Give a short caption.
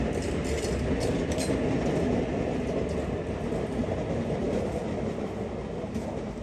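Sydney Trains H set (OSCAR) double-deck electric train moving off past the platform.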